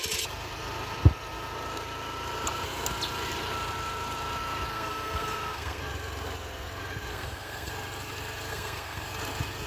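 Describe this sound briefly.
A small vehicle's engine running as it travels along a road, with road and wind noise.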